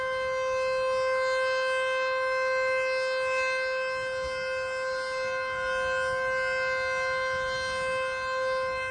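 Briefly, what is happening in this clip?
ACA Screamer S-5 outdoor warning siren sounding a loud, steady tone held at one pitch, a scheduled test of the siren.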